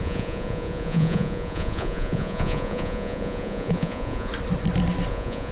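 A steady hum of running equipment in a yacht's engine room, with a fainter hum an octave higher over a low rumble. Scattered knocks and bumps come through it, the sharpest about three and a half seconds in.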